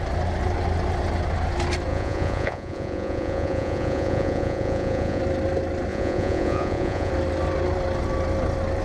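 Ursus tractor's diesel engine running, heard from inside the cab while the tractor is manoeuvred back. A knock about two and a half seconds in, then a steady whine for several seconds.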